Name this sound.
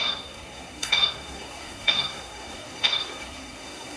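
bell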